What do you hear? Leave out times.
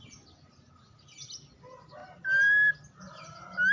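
White-rumped shama singing: scattered faint chirps and short whistles.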